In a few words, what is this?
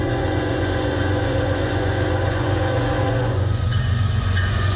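locomotive horn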